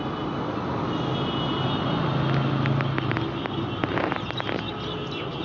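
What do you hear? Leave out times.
Street traffic noise.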